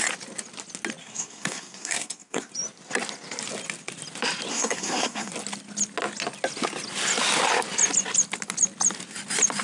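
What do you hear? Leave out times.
Meat cleaver chopping raw turkey pieces on a wooden log: irregular knocks as the blade cuts through the meat into the wood.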